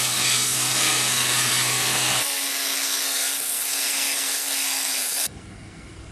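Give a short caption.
Belt sanding machine running with a steel knife blade pressed against the abrasive belt, grinding to correct the blade's shape and cutting edge: a steady grinding hiss over the motor's hum.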